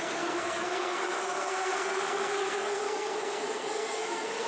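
Moscow metro train running, heard from inside the car: a rushing rumble of wheels and air with the traction motors' whine slowly rising in pitch as the train gathers speed.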